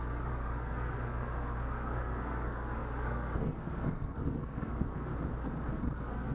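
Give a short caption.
Heavy rain pouring steadily over a constant low hum.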